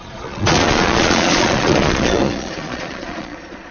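Car crash heard from inside the dash-cam car: a sudden loud impact with breaking glass about two-thirds of a second in, the noise going on for about two seconds and then fading.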